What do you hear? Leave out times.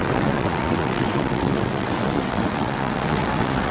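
New Jersey Transit trains moving through the station tracks: a steady rumble of wheels on rail as a multilevel commuter train pulls away and a locomotive-hauled train approaches.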